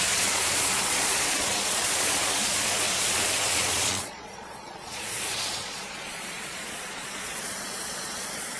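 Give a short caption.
High-pressure water jetter spraying from a hand lance: a loud, steady hiss of water with a low hum underneath.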